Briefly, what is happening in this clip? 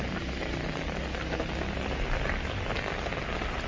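Rain falling steadily on the street, an even hiss scattered with small drop ticks.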